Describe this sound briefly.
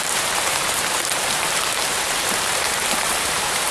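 Steady rain falling: an even hiss of patter with many small, separate drop ticks scattered through it.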